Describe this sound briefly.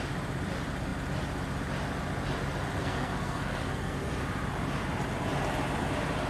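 A steady low engine drone.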